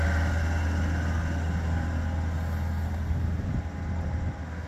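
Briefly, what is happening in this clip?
Takeuchi TB070 excavator's diesel engine running as the machine is worked, with the upper structure swinging and the boom moving. The engine note and loudness rise and fall under hydraulic load.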